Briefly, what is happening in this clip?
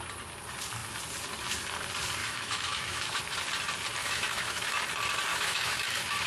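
Leaves and twigs rustling and crackling in dense undergrowth as someone moves through it.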